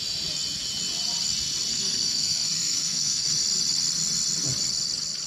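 Chorus of insects in the forest: a steady, high-pitched trill with a fast, even pulse.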